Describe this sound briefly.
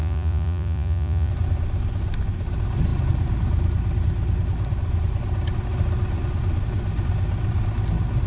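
Diesel engine of an Isuzu PJ-LV234N1 city bus, heard from inside the passenger cabin as the bus runs.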